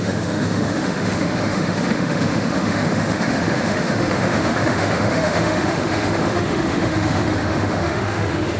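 Compact tracked rice combine harvester running steadily as it cuts ripe rice, its engine and cutting and threshing machinery making a loud, even drone.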